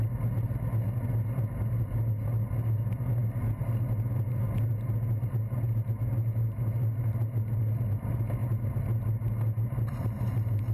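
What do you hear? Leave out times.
Loud, steady rumble of wind and road vibration picked up by a handlebar-mounted GoPro Hero 2 on a bicycle riding over wet pavement, with a deep hum that stays level throughout.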